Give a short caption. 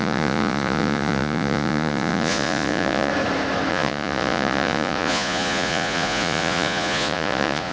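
Ponsse Ergo forest harvester at work: its engine and hydraulics run loud and steady while the harvester head grips, feeds and cuts tree stems.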